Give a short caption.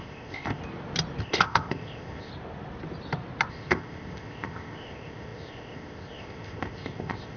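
Channel-lock pliers clicking and clinking against a plastic bulkhead nut as it is tightened a quarter turn past hand tight, in scattered short clicks.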